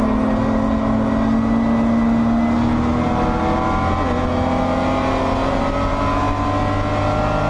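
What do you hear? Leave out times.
BMW E30 race car's straight-six engine at racing speed.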